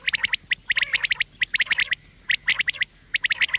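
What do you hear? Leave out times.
Recorded game-bird calls played as a hunting lure: loud, harsh calls repeated rapidly and almost without a break, over a low steady electrical hum.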